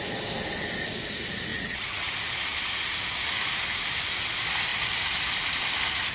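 Garden hose spray nozzle spraying water onto soil: a steady hiss that stops right at the end.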